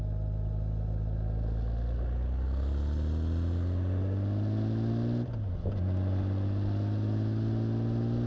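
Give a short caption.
Honda Gold Wing motorcycle engine pulling under acceleration with road noise.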